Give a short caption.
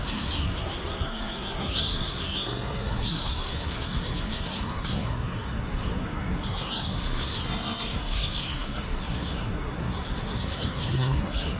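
Woodland birds singing in the morning chorus: several birds giving quick trills and rapidly repeated high notes, over a steady background rush of wind in the trees.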